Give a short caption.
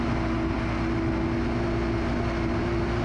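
Ski-Doo Grand Touring snowmobile running at speed, its engine holding a steady pitch under the rush of wind and track noise.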